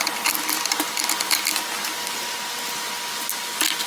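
Light scattered clicks and scrapes of a small steel hand tool and metal parts being handled on a DRO reader-head mounting bracket, with a cluster of clicks in the first couple of seconds and a few more near the end.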